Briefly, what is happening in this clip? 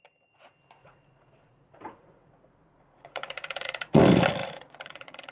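Cold start on choke of an Echo brushcutter's two-stroke engine.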